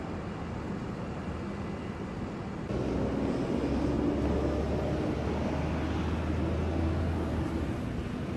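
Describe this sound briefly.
City street traffic: a steady road hum.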